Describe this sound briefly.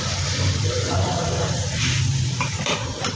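Whole-wheat puri deep-frying in hot oil in a kadhai, sizzling steadily.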